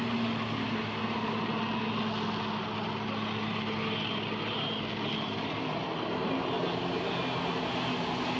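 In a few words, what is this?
jet ski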